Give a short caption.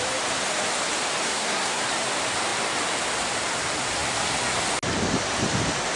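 Sea surf on a sandy beach: a steady rushing noise of waves breaking and washing in.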